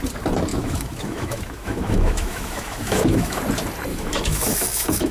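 Water slapping against the hull of a small boat at sea, with wind on the microphone. There are a few dull thumps, the two loudest about two and three seconds in.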